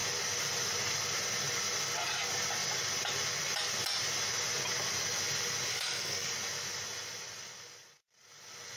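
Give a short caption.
Steady rushing hiss, with sharp metallic clicks and taps now and then as the steel connecting rod, bronze bush and pin are handled on a steel plate.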